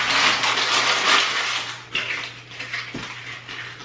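Thin plastic packaging crinkling and rustling as it is gathered up and crumpled by hand, loudest in the first two seconds with a second flurry just after.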